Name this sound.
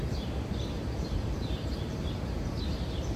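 songbird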